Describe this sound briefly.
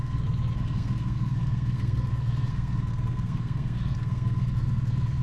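Boat's Mercury outboard motor running steadily, a deep even drone.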